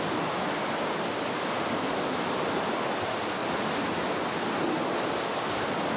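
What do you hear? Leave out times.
Water rushing steadily through an indoor kayak-canoe training tank, a continuous even noise that does not change.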